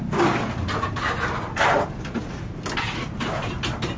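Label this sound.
construction work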